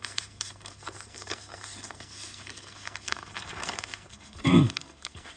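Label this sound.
paper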